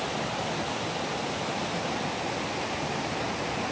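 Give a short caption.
Steady rushing of water from a nearby stream and waterfall, an even, unbroken hiss.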